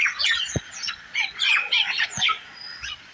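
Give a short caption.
Birds squawking and chattering harshly while fighting: rapid, rasping calls in three long bouts separated by short lulls.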